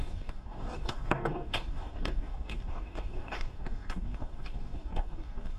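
Close-miked biting and chewing of soft, juicy fruit flesh such as peeled lychee, with many small sharp mouth clicks throughout.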